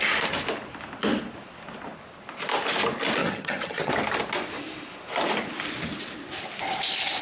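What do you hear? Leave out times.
A few clicks and knocks of hand-tool work on the Jeep's front frame rail.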